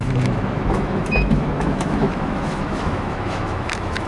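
Steady low rumble inside a stainless-steel passenger lift car, with scattered clicks and knocks and one brief beep about one and a half seconds in.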